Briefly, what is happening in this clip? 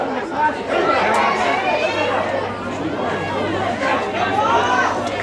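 Several voices talking and calling out over one another at once, with some higher-pitched shouts among them; no single speaker stands out.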